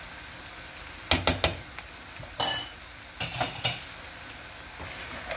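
Egg and potato mixture sizzling steadily in a frying pan while a wooden spatula stirs and scrapes through it. A few sharp knocks come about a second in, a brief metallic clink about two and a half seconds in, and a few more knocks just after.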